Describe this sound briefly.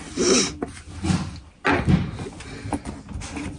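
Makeup products being handled and set down: a few clicks and knocks with some rustling.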